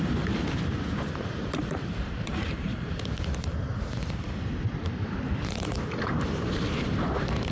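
Steady low rumble of wind on the microphone over handling noises of fishing gear. Two sharp knocks come close together about two seconds in as the plastic cooler-box lid is shut, and a brief rustle follows near six seconds as a hand goes into a bucket.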